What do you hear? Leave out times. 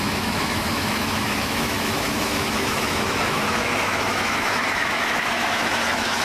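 New Holland CX8080 combine harvester running steadily while harvesting corn, a loud machine drone with a low hum.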